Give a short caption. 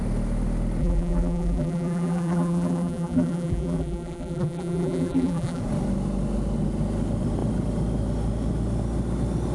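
Motorcycle riding at steady speed: a constant low engine rumble under wind and road noise.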